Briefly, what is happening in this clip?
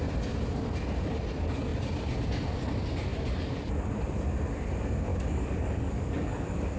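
Steady low rumble of a moving passenger train heard from inside the carriage.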